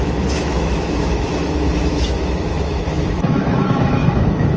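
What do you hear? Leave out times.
Passenger train running on the rails, heard from inside the carriage: a steady loud rumble with clickety-clack of the wheels over the track joints.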